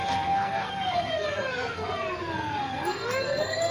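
A siren sounding on a busy street: a held wailing tone that slides down in pitch over about two seconds, then climbs back up to its steady note near the end, over street noise and chatter.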